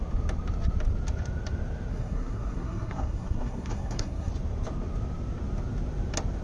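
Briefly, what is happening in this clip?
Sharp metallic clicks and ticks from cable lugs and nuts being handled and fitted onto a power inverter's terminals, over a steady low rumble.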